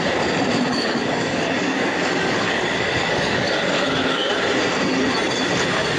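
A white passenger train running past close alongside on the adjacent track: a steady, loud rush of wheels on rail with a faint high squeal from the wheels.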